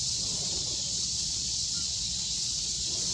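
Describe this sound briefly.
Steady, high-pitched drone of insects filling the forest. A few faint, short chirping calls are heard over it.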